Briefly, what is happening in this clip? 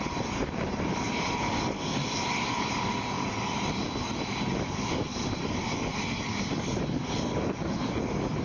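Air ambulance helicopter running loud and close, a steady engine noise with a high whine over it.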